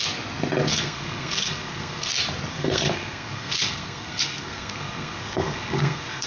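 Kitchen knife cutting chunks off a raw zucchini held in the hand: about a dozen short, crisp cuts, irregularly spaced roughly half a second to a second apart, a few with a duller knock.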